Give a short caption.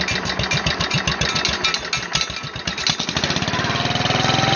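Wheel Horse garden tractor engine started with the key.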